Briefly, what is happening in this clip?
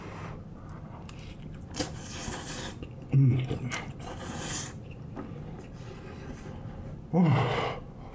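Close-up slurping of spaghetti noodles, several wet sucking hisses in a row, with mouth clicks and chewing.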